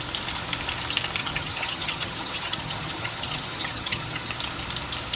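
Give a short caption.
Green banana slices deep-frying in hot oil in a cast-iron skillet: a steady crackling sizzle full of tiny pops.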